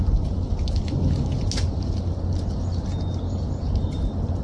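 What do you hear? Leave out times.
Footsteps crunching in snow over a steady low rumble of wind on the microphone, with a few faint, short, high bird chirps.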